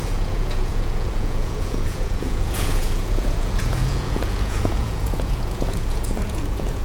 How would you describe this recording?
A typical day outside the supermarket. Shopping trollies, people, sliding doors of the supermarket, distant sounds of the large car park. MixPre 6 II with 2 x Sennheiser MKH 8020s